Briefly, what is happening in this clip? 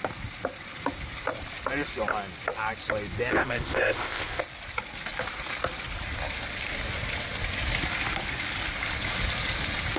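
A steel hammer striking and chipping the thick ice built up on a pond waterfall.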